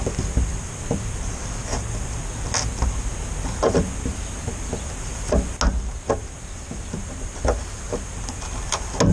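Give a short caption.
Diagonal side cutters gripping and levering at small fasteners in the groove of an old wooden window sash. Irregular metal clicks and small wood cracks.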